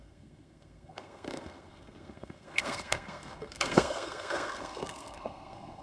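Water sloshing and splashing against a kayak hull, with sharp knocks on the boat about three and four seconds in as gear is moved about.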